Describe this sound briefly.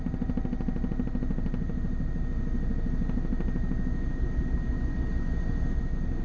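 Helicopter in flight: steady engine and rotor noise, a dense low rumble with a steady high whine over it.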